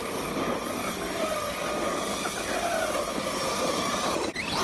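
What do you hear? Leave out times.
Arrma Kraton BLX brushless RC monster truck on a 6S LiPo driven hard on loose dirt, sliding and spinning in circles. Its motor and drivetrain whine rises and falls in pitch with the throttle.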